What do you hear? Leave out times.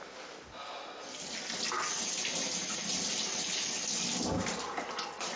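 Kitchen sink faucet running.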